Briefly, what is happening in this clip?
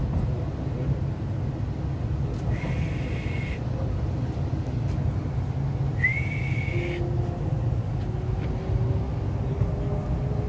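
Inside a moving MTR East Rail Line R-Train electric train.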